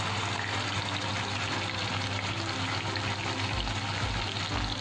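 Wet spice paste sizzling as it fries in hot mustard oil in a kadai, a steady hiss that eases a little near the end.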